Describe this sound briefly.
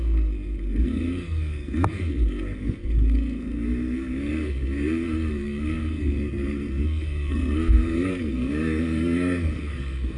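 KTM 200 two-stroke dirt bike engine revving up and down without pause as it is ridden over rough trail, with a few sharp knocks along the way.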